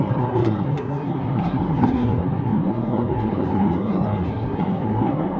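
Steady road and engine noise of a car being driven at a constant speed.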